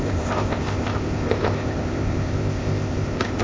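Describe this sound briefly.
Heavy diesel equipment running steadily with a strong low hum, with scattered knocks and clanks throughout.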